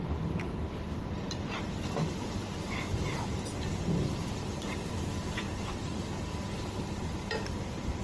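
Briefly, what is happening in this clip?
Onion and tomato masala sizzling in a non-stick wok, with a spatula stirring and scraping through it and the beef pieces. Scattered sharp knocks of the spatula against the pan.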